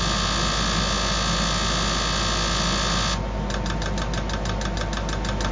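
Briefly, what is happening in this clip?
Two JECS 1001-87650 fuel injectors from an Arctic Cat 800 SS firing on an injector test bench for a spray pattern test.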